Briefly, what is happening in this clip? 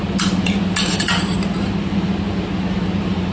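Steel spoon clinking against stainless steel bowls while spices are spooned onto prawns.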